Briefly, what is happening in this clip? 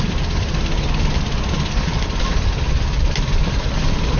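Wind rumbling on the microphone of a camera riding along on a moving bicycle.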